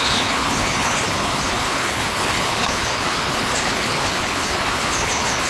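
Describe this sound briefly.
The shallow River Leen rushing over a riffle.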